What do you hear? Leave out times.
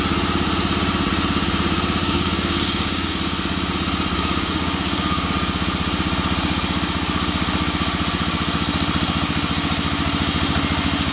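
Band sawmill cutting lengthwise through a teak log, the blade running steadily through the wood over the hum of its drive engine under load.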